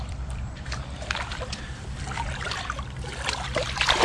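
Shallow river water sloshing and splashing around rubber boots stepping in it, with small irregular trickles and splashes. A louder splash near the end as a hand sweeps through the water over a stone.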